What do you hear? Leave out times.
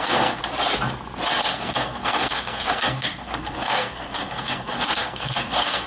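Tin flour sifter being worked by hand.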